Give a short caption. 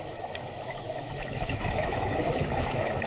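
Underwater rushing and bubbling heard through a GoPro's waterproof housing.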